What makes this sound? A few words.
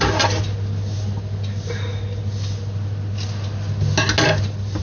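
scissors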